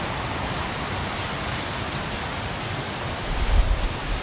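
Steady wind noise, with a gust buffeting the microphone about three and a half seconds in as a loud low rumble lasting under a second.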